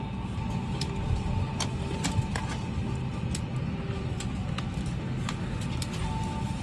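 Steady low hum inside an Airbus A319 cabin on the ground before departure, with a faint steady tone over it and scattered light clicks and knocks, two of them louder in the first few seconds.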